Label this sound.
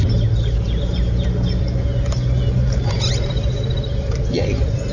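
mechanical hum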